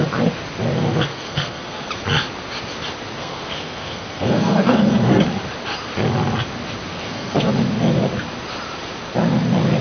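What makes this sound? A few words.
dog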